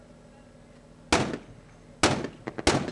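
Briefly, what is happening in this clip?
Gunfire.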